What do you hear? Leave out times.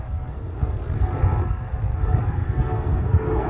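Bombardier CRJ regional jet climbing out after takeoff, its twin rear-mounted turbofan engines giving a deep rumble and drone that grows louder.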